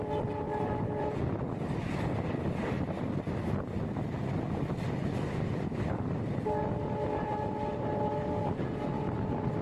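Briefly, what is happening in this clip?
ALCO WDM3D diesel locomotive's horn sounding in several long blasts.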